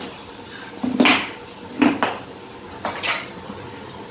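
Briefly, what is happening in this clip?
Wooden spatula knocking and scraping against a nonstick pan while scrambled paneer bhurji is stirred, in several scattered short strokes.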